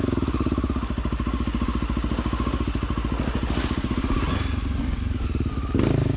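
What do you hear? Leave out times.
Off-road trail motorcycle engine running under load, its revs rising and falling again and again as it rides over rough ground.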